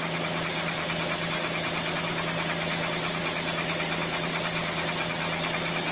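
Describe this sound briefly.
Sawmill machinery running steadily: a constant, unchanging machine drone with one strong low hum.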